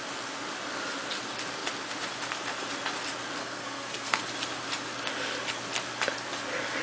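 Ragdoll cat wrestling a fabric catnip banana toy on carpet: scattered small clicks and scratches at irregular intervals as it bites and kicks at the toy, over a steady faint hum.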